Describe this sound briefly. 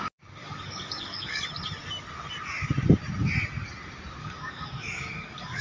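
Birds chirping and calling in a quiet spell beside the railway line.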